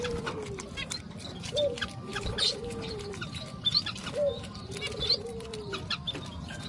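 A young otter crunching and chewing food held in its paws, with rapid wet clicking bites throughout. Over it, a short rising note and then a longer arching tone repeat about every two seconds.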